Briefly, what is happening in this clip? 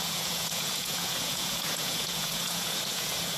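Onion pakoras deep-frying in hot ghee in a thick iron karahi: a steady sizzle with scattered small pops.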